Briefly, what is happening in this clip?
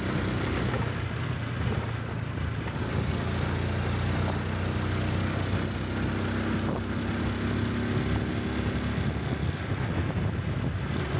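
Honda 125 cc Cub motorcycle's single-cylinder four-stroke engine and exhaust running on the move, the engine note shifting in pitch a few times as the throttle and gears change, with a rushing noise behind it.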